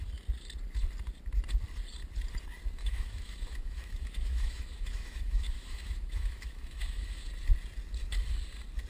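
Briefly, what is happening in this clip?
Wind rumbling on the microphone as skis glide along a packed snow trail, with faint irregular scraping and hissing of the skis on the snow.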